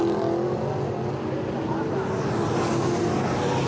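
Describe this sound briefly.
V8 dirt-track race sedans running hard around a clay oval, engines revving and easing as the cars pass. The engine note rises and falls continuously with several cars on track.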